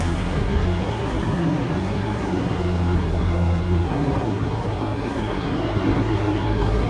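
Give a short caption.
Mercedes-Benz Citaro C2 city bus idling at a stop: a steady low diesel engine hum whose low tones shift slightly.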